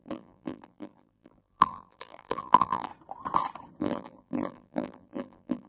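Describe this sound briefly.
Large lumps of crunchy white chalk being bitten and chewed.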